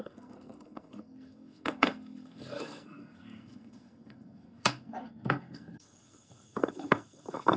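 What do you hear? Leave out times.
Scattered sharp knocks and clicks of pine boards being handled and set down on a wooden table.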